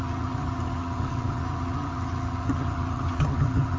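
Steady electrical hum made of several level tones, picked up by the recording setup. A few short, low knocks come about three and a half seconds in.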